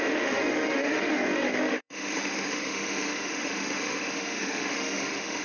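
Electric countertop blender with a glass jar running steadily, grinding a thick mayonnaise sauce with onion and garlic. It cuts out for an instant about one and a half seconds in, then runs on a little quieter.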